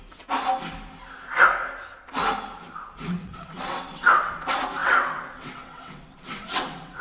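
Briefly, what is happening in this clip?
A metal spoon scraped and tapped along the strings of a classical guitar prepared with a metal mesh. It makes an irregular run of scratchy rubbing strokes and sharp clicks.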